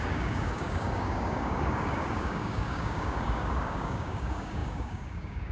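Street traffic noise, swelling and fading as a vehicle passes in the middle, over a steady low rumble.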